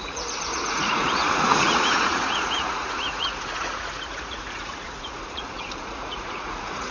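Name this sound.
water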